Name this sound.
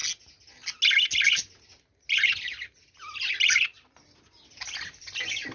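budgerigar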